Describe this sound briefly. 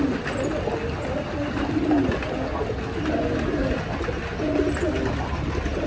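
Berlin Shortface Tumbler pigeons cooing, a continuous run of low coos, some overlapping, over a steady low hum.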